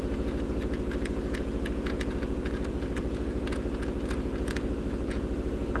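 Steady low mechanical hum of a machine running in the background, with scattered light metallic clicks as a wrench works the nuts on a brass bulkhead bolt; a few sharper clicks near the end.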